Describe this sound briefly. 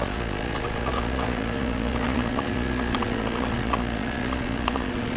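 Indoor room tone.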